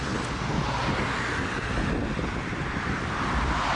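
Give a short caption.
Road traffic.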